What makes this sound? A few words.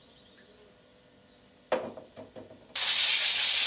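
bench grinder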